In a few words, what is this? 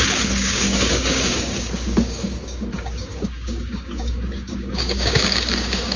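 plastic bag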